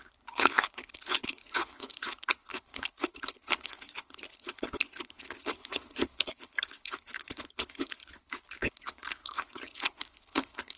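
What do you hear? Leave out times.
Close-miked chewing of raw shrimp sashimi with flying fish roe, wet and sticky, with many small irregular crunches and pops as the roe is bitten.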